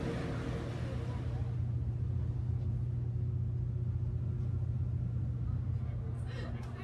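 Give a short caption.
Steady low drone of a car ferry's engines under way.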